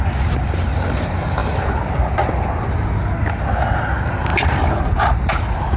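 Skateboard wheels rolling and carving on a concrete bowl, a steady low rumble, with three sharp clacks through the middle and second half.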